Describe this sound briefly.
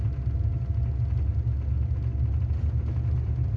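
Airliner cabin noise while the plane taxis on the ground: a steady low rumble from the jet engines and wheels, with a faint steady engine whine above it.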